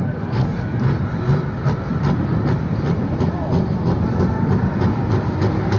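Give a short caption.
A heavy engine running at low speed.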